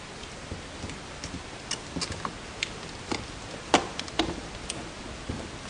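Irregular small clicks and rattles of plastic ISO wiring-harness connectors and their wires being handled and unclipped by hand, the sharpest click about four seconds in.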